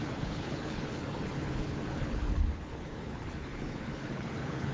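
Steady background hiss and low rumble, with a brief low thump about two and a half seconds in.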